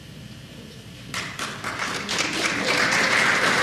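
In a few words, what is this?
audience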